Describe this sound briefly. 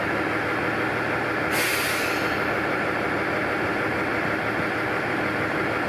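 Noto Railway NT200 diesel railcar idling at a standstill with a steady engine hum.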